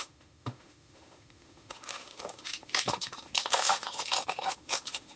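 Foil Pokémon booster pack wrapper crinkling and rustling in the hands. There are two light taps at first, then continuous crackling from about two seconds in.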